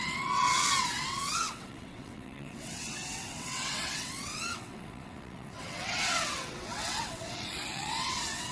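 GEPRC Mark5 5-inch FPV quadcopter's brushless motors and propellers whining, the pitch swooping up and down with the throttle as it flies freestyle tricks. There are three surges of whine with short lulls between them.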